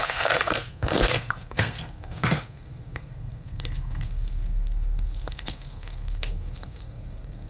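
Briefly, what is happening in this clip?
Thin plastic wrapping crinkling and tearing as it is peeled off a piece of soft yellow foam clay. It comes in two long runs of crackling with a few sharp snaps.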